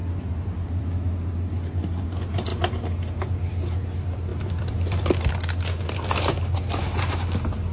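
Tissue paper in a shoebox rustling and crinkling, with a few light clicks about two and a half seconds in and a denser run of crackles between about four and a half and seven and a half seconds in, over a steady low hum.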